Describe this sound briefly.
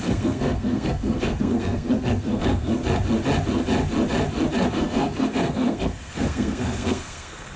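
Hand rasp filing the carved wooden tail of a corgi carving in fast back-and-forth strokes.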